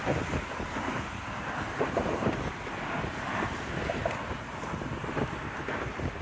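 Road traffic running steadily on a highway bridge, with wind buffeting the microphone.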